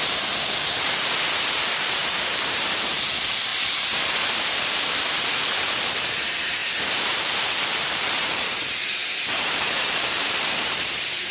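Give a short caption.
BR Standard Class 7 Pacific steam locomotive 'Britannia' letting off a loud, steady hiss of escaping steam as it pulls slowly out of the platform.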